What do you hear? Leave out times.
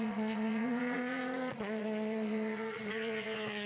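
Peugeot 208 VTi rally car's four-cylinder engine at high revs, its pitch climbing through the gears and dropping sharply on lifts and downshifts, over a few passes joined by abrupt cuts. Tyre hiss and spray on the wet road run underneath.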